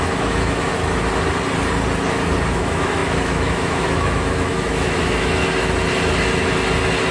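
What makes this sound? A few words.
engine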